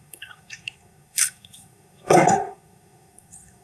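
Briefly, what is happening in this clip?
Close-miked chewing and mouth sounds of eating.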